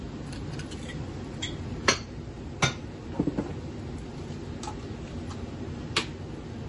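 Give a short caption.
Kitchen utensils clinking against dishes: about half a dozen sharp, separate clinks over a steady low hum.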